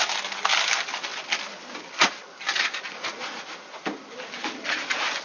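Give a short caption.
Crisp, paper-thin Tiri flatbread sheets rustling and crackling in irregular bursts as they are lifted and stacked by hand on a metal griddle.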